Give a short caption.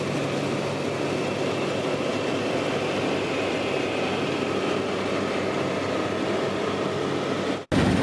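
New Holland combine harvester running steadily as it harvests wheat, its engine holding an even note.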